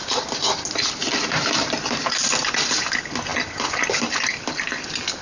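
A person chewing a mouthful of sausage salad (strips of Lyoner sausage and Emmentaler cheese in dressing), heard as a run of small irregular wet clicks and smacks.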